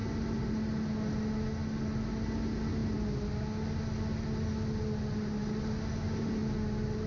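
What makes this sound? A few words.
machine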